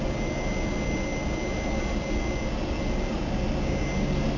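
Taiwan Railways E400-class electric locomotive running at the platform: a loud, even machine noise with a thin steady high tone over it, and a low hum coming up near the end.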